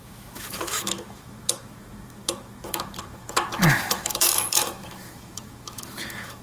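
Scattered small metallic clicks and taps as a charging coil and its bolts are handled and fitted against a small engine's crankcase, with a few louder knocks about three and a half to four and a half seconds in.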